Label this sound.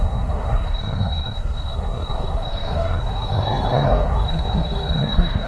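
ambience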